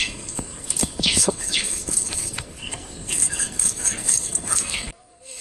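A fish being worked against the blade of a boti, a floor-mounted curved knife: a quick, irregular run of short scraping and chopping strokes that stops abruptly a little after five seconds in.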